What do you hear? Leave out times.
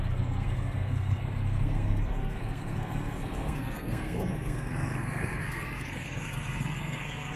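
Motorcycle engine of a tuk-tuk running under way, heard from the passenger seat with road noise. Its low drum eases off and picks up again a few times as the driver works the throttle.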